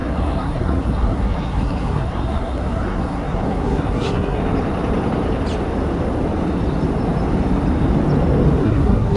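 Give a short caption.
Jet engines of a twin-engine Airbus A321 at takeoff power.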